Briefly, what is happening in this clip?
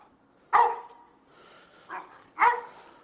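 Dogs barking repeatedly.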